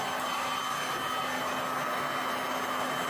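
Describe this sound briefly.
Electric heat gun running steadily, a continuous fan whir with a steady motor whine, as hot air is played over wet epoxy resin to blend the colours.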